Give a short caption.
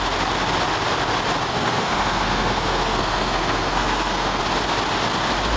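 Heavy rain pouring onto a paved street, a dense steady hiss. Under it, a low engine rumble comes and goes as a backhoe loader drives through the water.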